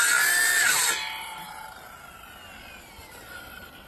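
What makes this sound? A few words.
circular saw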